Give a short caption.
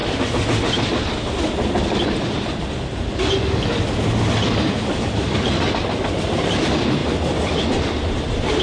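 Freight train cars, loaded pulpwood cars and boxcars, rolling past with their wheels clicking over the rail in a steady clickety-clack rhythm. Short high-pitched wheel squeaks recur among the clicks.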